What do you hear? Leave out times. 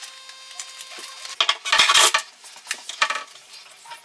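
Scattered clicks, light clinks and scraping rustles of hands working small metal fittings and cable inside a wooden cabinet.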